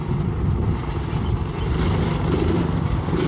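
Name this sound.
go-kart engine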